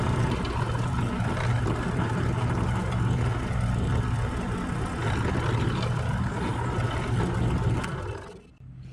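Benchtop drill press running with a steady motor hum while a 1/8 inch twist bit drills into a wooden block. The cutting noise stops about eight and a half seconds in, leaving the motor running more quietly.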